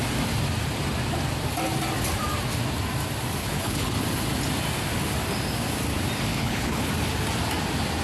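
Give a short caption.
Steady low rumble of street traffic with faint background voices, and a few light clicks.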